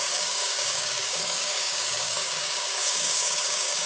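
Raw potato sticks deep-frying in hot oil in a kadhai: a steady bubbling sizzle as the freshly added sticks give off their moisture, briefly a little louder twice.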